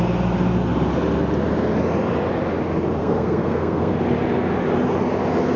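Steady road traffic noise, with the low hum of vehicle engines drifting slowly in pitch.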